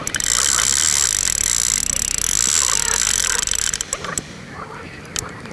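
Carp fishing reel making a steady, high ratcheting buzz while a hooked carp is being played. It stops abruptly about three and a half seconds in, and a few sharp clicks follow.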